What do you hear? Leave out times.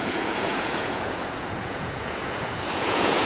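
Small waves breaking and washing up onto a sand-and-pebble beach.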